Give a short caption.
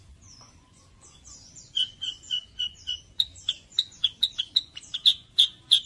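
Black-headed bulbul (kutilang sutra) singing.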